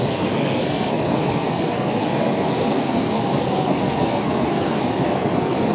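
Swollen, muddy river in flood rushing through rapids: a steady, dense rush of churning water.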